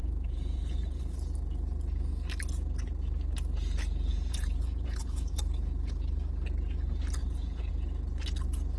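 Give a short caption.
A person biting and chewing a piece of barbecued meat, with scattered small clicks of mouth and handling noise, over a steady low rumble inside a car.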